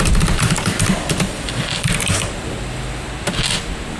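Computer keyboard typing: quick runs of key clicks, dense in the first second and a half, another short run about two seconds in, then only a stray keystroke or two.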